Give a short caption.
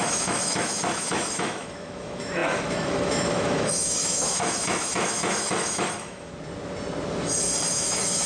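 Blu Max air power hammer striking hot steel in runs of rapid, even blows, stopping briefly between runs.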